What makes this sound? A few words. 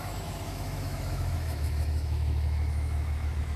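fire engine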